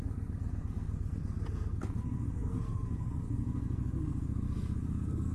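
2015 Victory V-twin motorcycle with a sidecar running under way, a steady engine pulse with a brief click a little over one and a half seconds in and a change in the engine note about four seconds in.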